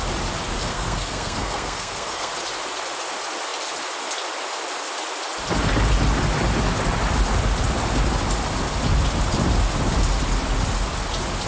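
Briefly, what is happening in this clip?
Steady rain with rolling thunder.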